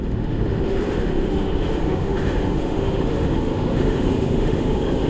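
Honda Ruckus scooter's 49 cc four-stroke single-cylinder engine running steadily at cruising speed on a gravel road, under a low rumble of wind and road noise.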